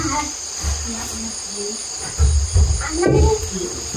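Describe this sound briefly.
A steady, high-pitched insect chorus.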